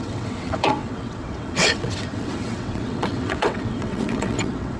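Sharp clicks from hand tools being handled, once about a second in and again about three and a half seconds in, with a short breathy sniff near two seconds in.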